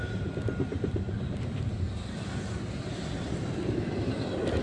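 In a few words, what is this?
freight train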